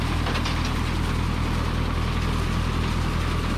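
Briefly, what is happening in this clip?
Tractor engine running steadily as it pulls a McCormick-Deering grain binder cutting wheat, with the binder's mechanism clattering and a few sharp knocks spread through the stretch.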